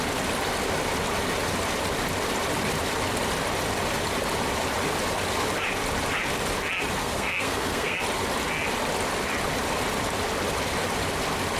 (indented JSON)
{
  "title": "Rowsley, UK - Caudwell Mill ...",
  "date": "2016-11-03 07:10:00",
  "description": "Mill race soundscape ... Caudwell Mill ... Rowsley ... background noise ... calls of mallard ducks ... lavalier mics clipped to baseball cap ...",
  "latitude": "53.19",
  "longitude": "-1.62",
  "altitude": "103",
  "timezone": "Europe/London"
}